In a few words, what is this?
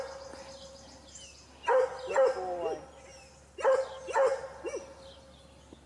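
dog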